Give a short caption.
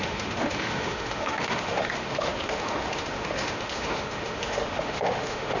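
Heavy rain falling on a flat concrete roof: a steady hiss full of sharp splash and drip ticks.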